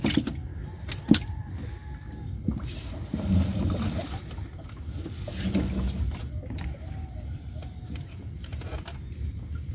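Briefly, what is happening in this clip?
Fishing net being hauled by hand over the side of a small boat: scattered knocks and rustles against the hull over a low steady rumble.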